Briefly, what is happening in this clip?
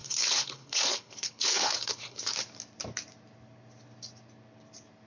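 Trading-card pack wrapper crinkling and tearing as it is opened and the cards pulled out.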